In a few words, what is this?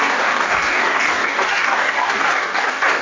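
applause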